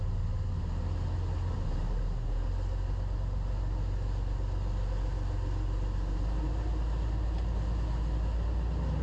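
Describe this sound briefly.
A large fishing boat's engines running steadily under way, a deep low drone over the rush of the churning wake.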